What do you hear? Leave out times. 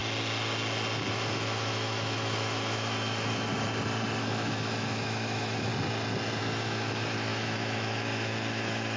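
John Deere 450H LGP crawler dozer's diesel engine running steadily while it pushes a load of brush and roots.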